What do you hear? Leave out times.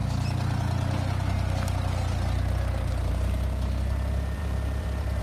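Ford utility tractor's engine running steadily while the front-end loader works soil and brush.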